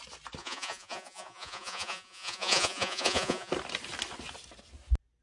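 Plastic courier mailer envelope crinkling and rustling as it is handled and opened, with the noise stopping abruptly near the end on a single sharp thump.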